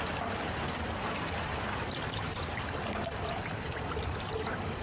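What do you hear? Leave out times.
Steady soft rain, a dense patter of small drops.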